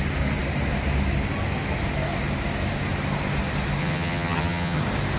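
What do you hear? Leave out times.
Steady outdoor background noise, an even hiss with a low steady hum underneath, unchanging throughout.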